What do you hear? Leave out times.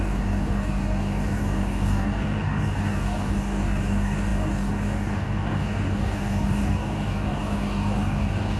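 Diesel engine of a John Deere 310SJ loader backhoe running steadily while the backhoe boom and bucket are worked hydraulically.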